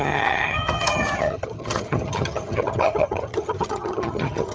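A chicken gives one long drawn-out call lasting about a second and a half, followed by soft clucking and a scatter of short taps from chickens feeding.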